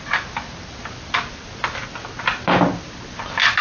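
Small hard-plastic clicks and taps, spread irregularly through a few seconds, as the push lever on a 1989 G.I. Joe Cobra Condor toy's wing is worked to release a small plastic bomb from its magazine. A louder knock comes in the last half.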